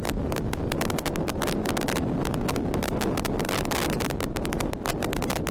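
Honda CB500X motorcycle ridden over a rough dirt track. A steady low rumble of engine and wind runs under a dense, irregular clatter of sharp clicks and knocks as the bike rattles over stones.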